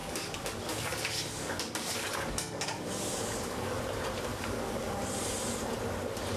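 Wort boiling hard in a stainless-steel electric brewing kettle, a loud steady bubbling with a low hum underneath, while a paddle scrapes along the bottom of the kettle and knocks against it a few times.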